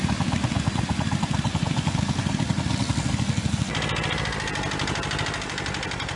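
Kubota compact tractor's engine running under load while pulling a two-bottom plough, with a fast, even pulse. About three and a half seconds in, a cut switches to another small tractor's engine, running steadier and a little quieter.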